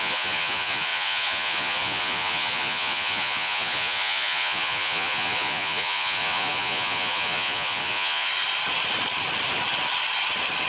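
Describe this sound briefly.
Electric angle grinder running steadily with a high whine, its abrasive disc hissing against a rusty steel rod as it grinds the rust off.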